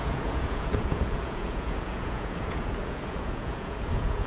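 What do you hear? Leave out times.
Wind rushing over the microphone of a camera on a moving bicycle, over steady city road traffic from the boulevard beside the bike path.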